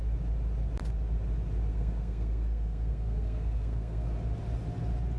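Car driving along a road: a steady low engine and road rumble, with a single sharp click about a second in.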